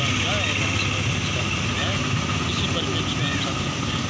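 A vehicle engine idling steadily close by, with faint background chatter of people.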